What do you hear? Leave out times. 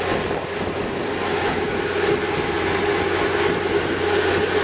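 Fishing boat's engine and deck machinery running steadily: a constant mechanical hum.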